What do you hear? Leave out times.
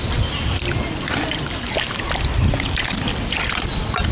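Hands groping and sloshing in shallow muddy water: irregular small splashes and wet squelching clicks, with a few soft low thumps.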